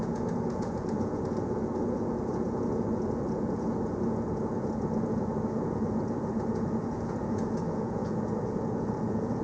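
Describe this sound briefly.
Passenger train running at a steady speed: an even rumble with a steady hum.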